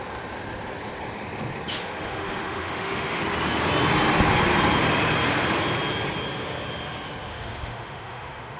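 Inside a NABI 40-SFW transit bus, heard from the rear seats: a short sharp hiss of air from the air brakes about two seconds in, then the Cummins ISL9 diesel's noise swells for a few seconds and fades again, with a faint high whistle over it at the peak.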